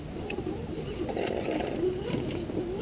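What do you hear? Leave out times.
Electric motor of a 1:10 scale Axial SCX10 RC rock crawler whining, rising and falling in pitch with the throttle as it climbs over loose rocks, with a few light knocks of tyres and rocks.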